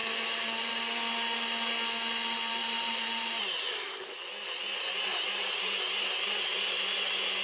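NutriBullet blender motor running at full speed, grinding bell peppers, jalapeño and garlic into a purée. The steady whine drops in pitch with a brief dip in level about three and a half seconds in, then holds at the lower pitch.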